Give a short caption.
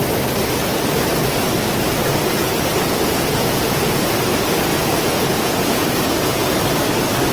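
Karjulanjoki river in spring flood, its water rushing with a steady, even noise.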